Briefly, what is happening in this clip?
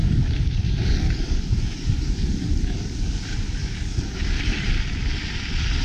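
Wind buffeting a moving microphone over skis and a loaded rescue toboggan sliding down packed snow. There is a low rumble throughout, and several stretches of scraping hiss as the skis and toboggan edge and slide.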